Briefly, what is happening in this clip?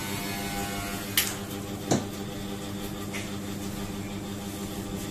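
Electric hair clippers running with a steady hum while cutting short hair over a comb.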